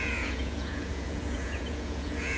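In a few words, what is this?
crow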